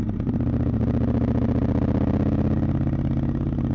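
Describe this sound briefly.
Triumph Scrambler 1200 XC's 1200 cc parallel-twin engine easing off from road speed, its pitch falling.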